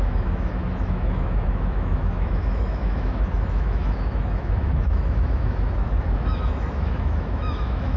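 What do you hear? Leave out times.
Steady low rumble of outdoor city ambience.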